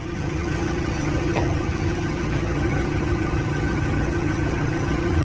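An engine idling steadily, with a single knock about one and a half seconds in.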